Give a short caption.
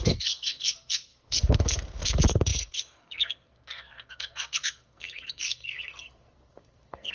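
Pet budgerigars chirping and chattering in quick, busy runs of short high notes. A few low muffled bursts come through.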